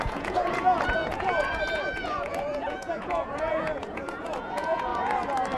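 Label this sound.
voices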